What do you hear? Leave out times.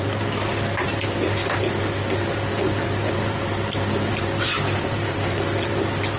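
Eating rice and fish curry by hand: scattered soft clicks and smacks from chewing and from fingers picking food off the plate, over a low steady hum.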